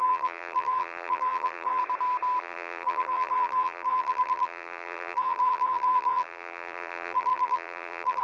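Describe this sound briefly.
Morse code (CW) from the Russian military station known as The Squeaky Wheel, received on shortwave at 5361 kHz. A single steady-pitched beep is keyed on and off in dots and dashes over constant receiver static, spelling out coded message words and numbers with a few short pauses between groups.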